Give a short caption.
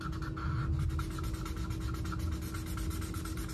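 Thick black Expo marker scribbling quickly back and forth on paper laid over cardboard, a steady dry rubbing and scratching as it fills in a large black area. The marker seems to be running dry.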